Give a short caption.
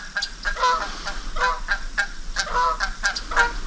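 A goose honking over and over in a long series of short calls.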